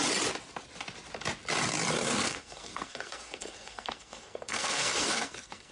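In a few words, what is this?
packaging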